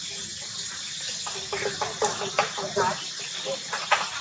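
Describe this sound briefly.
A steady high-pitched insect drone, with scattered clicks and short vocal sounds.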